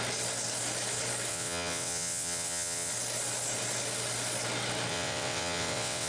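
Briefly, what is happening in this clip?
Delta bench belt sander running, with a wooden comfort-bird blank pressed against the moving belt to round it off. The rasp of wood on the abrasive grows louder at times over the steady motor noise.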